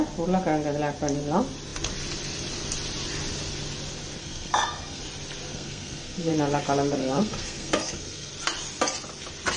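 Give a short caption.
Metal spoon stirring and scraping onions and spices in a stainless-steel kadai, with quick repeated clinks against the pan over the sizzle of frying in oil.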